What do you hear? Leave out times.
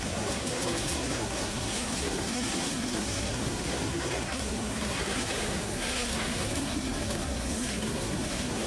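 Class 661 diesel locomotive (an EMD G16) running under way, its engine and the wheels clattering on the rails making a loud, steady din.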